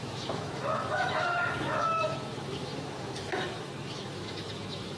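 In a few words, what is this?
rooster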